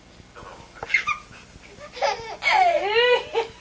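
A toddler laughing and squealing: a high, rising-and-falling squeal starting about two seconds in, then a quick run of short laughs near the end.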